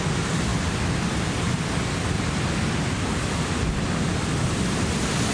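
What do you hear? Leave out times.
Pacific surf breaking on a basalt rock shore: a steady rush of waves.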